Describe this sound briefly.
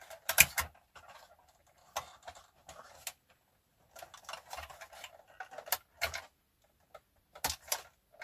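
Craft knife cutting and scraping the plastic cab of an RC model truck, in short irregular scrapes and clicks with pauses between strokes.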